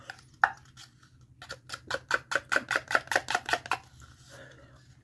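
Eating Greek yogurt with a spoon: a single click, then a quick run of small clicks and scrapes, about eight a second, for a couple of seconds.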